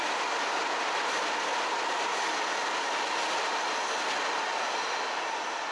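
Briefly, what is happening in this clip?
A New York City subway train running through the station below.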